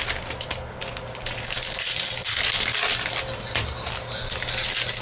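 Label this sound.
card pack wrapper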